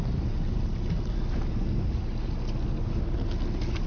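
Wind buffeting the microphone and waves washing against a fishing boat's hull, over the steady low drone of the boat's engine, in a heavy sea swell.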